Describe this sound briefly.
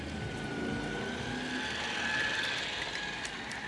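Small battery-powered G-scale model diesel locomotive running on the track: a motor-and-gear whine that slowly rises and falls in pitch over the rumble of wheels on the rails.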